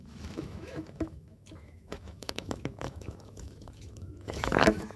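Corrugated plastic pop tube toy being stretched and squashed close to the phone: a quick run of small clicks and crackles as its ridges snap, then a louder short rustling burst about four and a half seconds in.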